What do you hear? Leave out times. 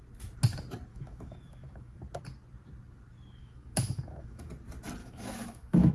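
Handling of an opened cardboard mailer box and its contents: scattered rustling of cardboard and shredded paper fill with sharp clicks and knocks.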